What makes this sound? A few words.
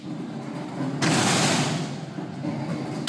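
cage door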